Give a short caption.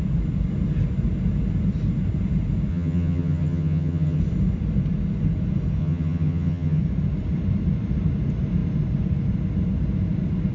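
Steady cabin noise of a Boeing 737-800 on approach, heard from inside the cabin: a deep rumble of its CFM56-7B turbofans and the airflow, with a few faint steady whining tones above it.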